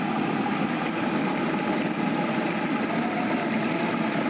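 Food processor motor running steadily at full speed, pureeing roasted red peppers with canned plum tomatoes into a thin liquid.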